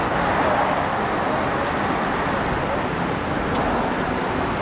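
Street noise of passing traffic with indistinct voices.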